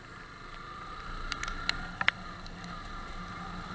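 Yamaha FZS motorcycle riding along a wet dirt road: a steady hum and road noise, with a few sharp ticks around the middle.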